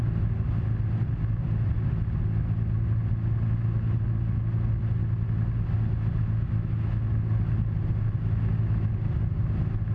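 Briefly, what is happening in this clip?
Vehicle engine running steadily at a constant speed: an unbroken low hum with road or running noise over it.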